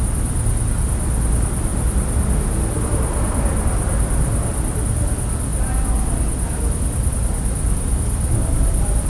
Aškerčeva ulica, Cankarjeva ulica, Maribor, Slovenia - corners for one minute
one minute for this corner: Aškerčeva ulica and Cankarjeva ulica